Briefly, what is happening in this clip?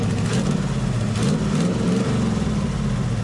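Shelby Cobra replica's 350 V8 idling.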